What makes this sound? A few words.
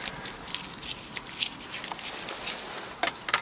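handling noise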